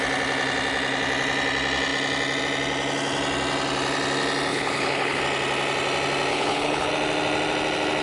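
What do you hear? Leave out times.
Diesel big-rig engine sound from a scale RC semi-truck's onboard sound module, idling steadily with a slight rise and fall in revs.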